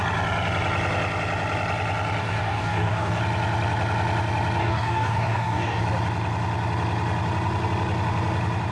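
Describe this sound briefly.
Bugatti Veyron's quad-turbocharged W16 engine running just after a start-up, loud.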